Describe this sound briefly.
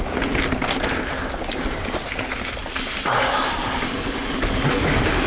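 Mountain bike rolling fast down a dirt flow trail: tyres running over hard-packed dirt with rattles and knocks from the bike over bumps, and wind rumbling on the action camera's microphone.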